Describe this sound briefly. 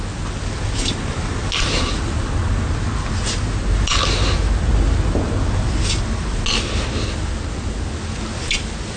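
A metal spoon scooping sugar from a glass jar and tipping it into a Thermomix's steel mixing bowl.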